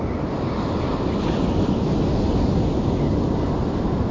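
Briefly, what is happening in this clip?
Ocean surf breaking and washing up a sandy beach, swelling and easing with each wave, with wind on the microphone.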